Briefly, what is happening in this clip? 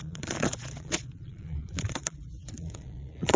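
Footsteps on thin frozen-pond ice, the ice cracking and crunching in sharp, irregular snaps under each step without breaking through.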